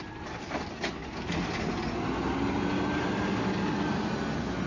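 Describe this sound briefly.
Garbage truck working its collection route.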